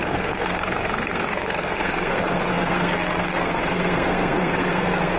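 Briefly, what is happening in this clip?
Helicopter rotor and turbine running steadily as it carries a steel pylon section on a long line.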